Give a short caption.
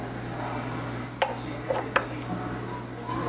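Small metal parts clicking and knocking as a stepper motor is fitted onto a Sherline mill.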